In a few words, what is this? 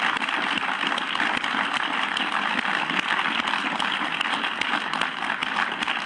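applause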